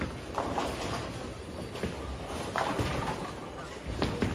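Bowling balls rolling down wooden lanes with a steady low rumble, broken by several sharp crashes of balls striking pins on the neighbouring lanes.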